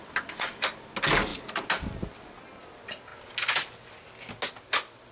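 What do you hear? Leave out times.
Hotel room door being opened and handled: a run of sharp latch clicks and knocks.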